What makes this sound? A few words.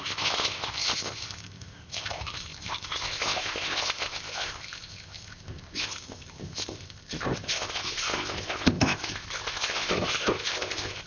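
fish splashing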